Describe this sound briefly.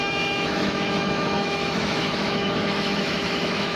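2.2 kW water-cooled CNC router spindle running steadily while its cutter carves a relief into wood: a continuous machine whine with several steady tones that change now and then as the cut moves.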